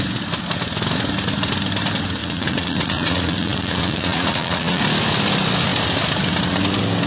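Quad (ATV) engines running steadily, growing louder and noisier for a couple of seconds around the middle.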